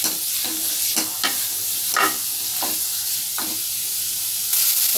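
A wooden spatula stirring and tossing shredded vegetables in a non-stick kadai, with irregular scrapes and knocks against the pan over a faint frying sizzle; the loudest knock comes about two seconds in. Near the end a louder steady hiss comes up suddenly.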